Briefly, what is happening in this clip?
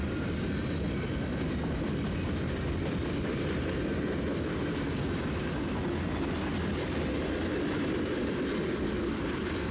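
Union Pacific freight train rolling past, its wheels on the rails making a steady, unbroken rumble.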